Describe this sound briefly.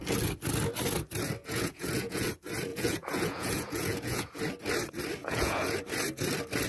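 Hand saw cutting into a birch trunk.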